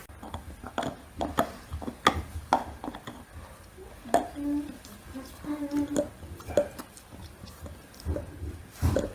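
German Shepherd gnawing a marrow bone: irregular crunching and cracking of teeth on bone, a few clicks a second.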